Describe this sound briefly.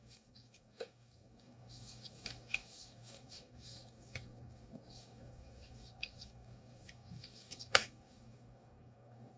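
Naan dough being kneaded by hand on a countertop.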